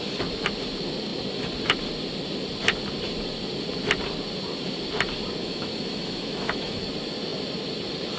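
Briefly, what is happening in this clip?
A kitchen knife slicing oranges on a wooden cutting board.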